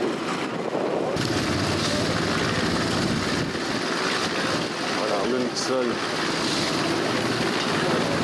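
Wind buffeting the microphone outdoors, a rushing rumble over the murmur of a gathered crowd's voices, with a few spoken words standing out about five and a half seconds in.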